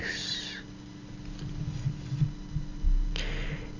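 A man's soft breaths close to a condenser microphone: one short breath just after the start and another shortly before the end, over a faint steady low hum.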